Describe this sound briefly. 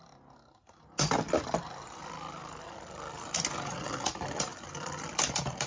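Two Beyblade Burst spinning tops clashing in a plastic stadium, with sharp plastic clacks as they hit. A few single clacks come first.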